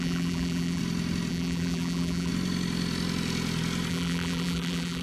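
2015 BMW S1000RR's inline-four engine idling steadily, warmed up, through an Arrow titanium slip-on exhaust with its baffle removed.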